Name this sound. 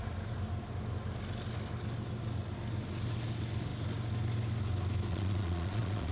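diesel locomotive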